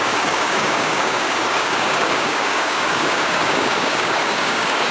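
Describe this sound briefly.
Water rushing through the slots and gates of a concrete water channel: a loud, even rush.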